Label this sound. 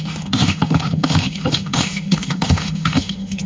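food mixing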